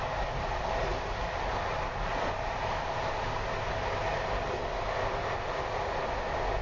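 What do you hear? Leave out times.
A train running steadily along the track: a continuous rolling noise of wheels on rail, with a faint steady humming tone in it.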